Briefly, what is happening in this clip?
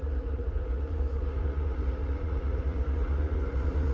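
TEP70 diesel passenger locomotive approaching.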